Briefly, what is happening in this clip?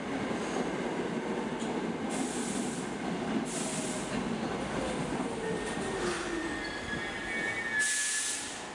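R46 subway train pulling into the station, its wheels rumbling on the rails and growing louder as the cars come alongside.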